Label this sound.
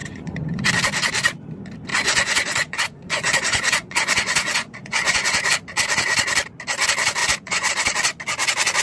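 file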